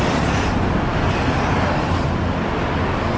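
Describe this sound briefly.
Steady running noise of a moving vehicle heard from on board: a low rumble under a broad hiss, with occasional brief louder rattles.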